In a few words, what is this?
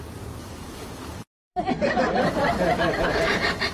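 volleyball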